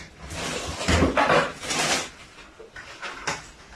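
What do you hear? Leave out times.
Items being moved about inside an open refrigerator: a handful of separate rustles, knocks and clinks of containers being handled.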